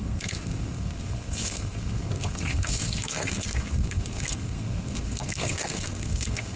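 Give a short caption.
Water lapping and splashing against the hull of a small boat drifting at sea, over a steady low wind rumble, with scattered small splashes and clicks.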